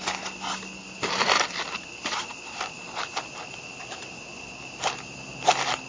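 A dozen short, sharp scratching and crackling sounds, the longest about a second in, over a steady high insect trill such as a cricket's.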